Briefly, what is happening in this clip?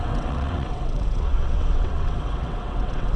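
Car cabin driving noise picked up by a dashcam: a steady low engine and road rumble.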